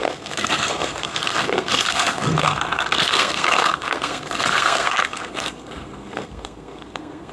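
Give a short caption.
Crunching and chewing of banslochan (tabasheer, the chalky silica found in bamboo): water-softened small pieces mixed with dry big pieces.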